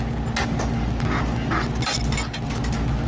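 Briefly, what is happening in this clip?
Metal wrench clinking and scraping on the mounting bolts of a sweeper's hydraulic drive motor: scattered sharp clicks at irregular intervals over a steady low hum.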